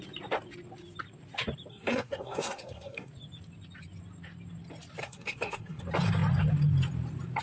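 Wood and hand tools being handled at a wooden bench frame: scattered light knocks and clicks, the sharpest about one and a half seconds in and a quick run of them around five seconds. A louder low rumble swells about five and a half seconds in and fades within a second.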